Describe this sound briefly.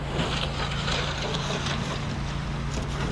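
A steady engine drone runs under wind on the microphone. Over it come scattered crunches and clatters of burned debris and corrugated tin sheets being walked over and moved.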